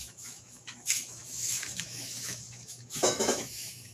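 Chewing a bite of Honeycrisp apple: irregular crisp crunches, the loudest at the start and about three seconds in.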